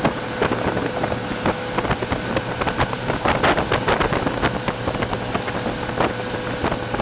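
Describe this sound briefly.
Motorboat engine running steadily at towing speed, under the rush of the churning wake and wind buffeting the microphone, which swells louder several times.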